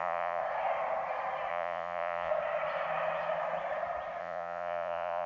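Pack of beagles baying in the distance as they run a rabbit, their voices blending into a steady chorus.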